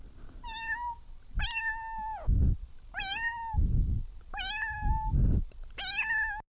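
Kitten meowing five times, about a second apart, each meow rising and then held. Loud low muffled bumps fall between the later meows.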